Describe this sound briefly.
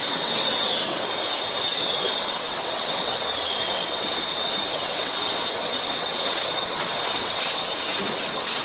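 Forest ambience: insects.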